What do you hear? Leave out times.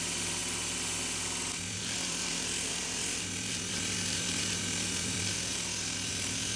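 Belt grinder running steadily while a stabilized red cedar handle-scale blank is pressed against the abrasive belt and ground down to its marked outline. The sound of the belt cutting the wood comes and goes over the steady motor hum as the piece is pushed on and eased off.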